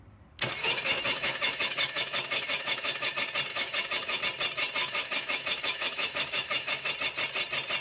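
Hi-Winch twin-motor off-road winch running at full speed with no load, spooling in rope at roughly 215–230 metres per minute. It starts suddenly about half a second in, runs loud with a rapid, even pulsing, and cuts off just before the end.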